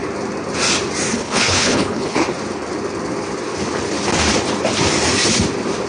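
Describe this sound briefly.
A few brief rustles and scrapes.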